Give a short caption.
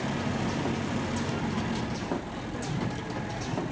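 Popcorn cup-filling production line machinery running: a steady mechanical hum with scattered sharp clicks and clatter.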